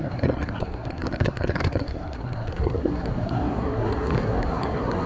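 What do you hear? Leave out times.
City street ambience: a steady rumble of traffic with the voices of people nearby and a few scattered short knocks.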